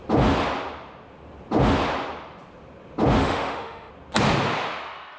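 Four 9mm pistol shots from a Glock 19 in a CSG Micro chassis, fired at a steady pace roughly a second and a half apart. Each shot has a long echoing tail from the indoor range.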